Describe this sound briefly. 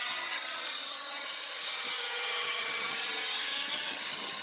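JR Vibe 50 radio-controlled model helicopter in flight, its engine and rotor sound sliding up and down in pitch as it manoeuvres.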